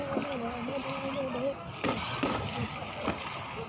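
Swimming-pool background of water splashing and distant voices. A single drawn-out voice is held for the first couple of seconds, and a few sharp knocks come in the second half.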